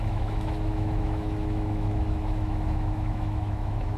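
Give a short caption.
Motorboat engines running with a steady drone as two boats move away, over a constant low rumble.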